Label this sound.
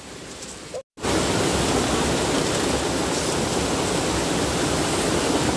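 stream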